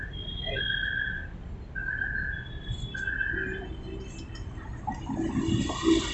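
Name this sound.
beep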